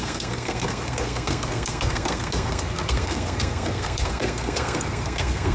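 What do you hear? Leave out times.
Footsteps climbing wooden outdoor stairs.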